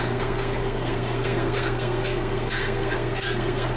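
Light metallic clinks and rattles of freshly painted red Farmall MD sheet-metal parts and their wire hangers as the parts are unhooked and taken down, a scatter of short clicks over a steady low hum.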